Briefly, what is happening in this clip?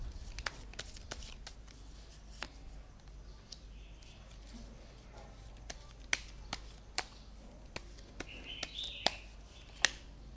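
Tarot cards being handled on a cloth-covered surface: a card laid down and the deck picked up. Scattered sharp clicks and snaps of card edges run throughout.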